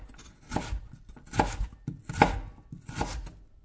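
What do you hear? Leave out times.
Knocking on a front door: six slow, evenly spaced knocks, with softer scratching between them.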